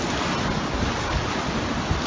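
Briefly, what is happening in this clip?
Surf breaking and washing up and back over the sand at the water's edge, a steady rushing wash, with wind noise on the microphone.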